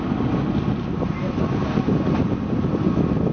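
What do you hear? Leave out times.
Wind buffeting the microphone over the steady running of a sportfishing boat at sea, a dense low rumble with no break.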